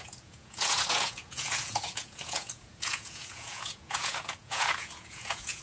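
Plastic-wrapped cardboard cards and packets of sewing notions crinkling and rustling in irregular bursts as they are picked up and handled.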